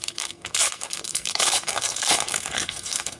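Plastic wrapper of a 2016 Topps Gypsy Queen baseball card pack being torn open and crinkled. A run of irregular crackles, loudest in the middle, dies away near the end.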